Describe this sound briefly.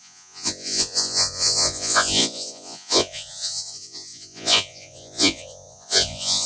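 Hands squeezing and stretching glossy slime mixed with small foam beads: sticky crackling and many sharp clicking pops, in irregular bursts.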